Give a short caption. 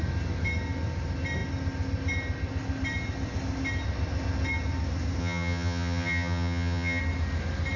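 GE P42DC diesel locomotive pulling away at close range, its engine running with a steady low throb.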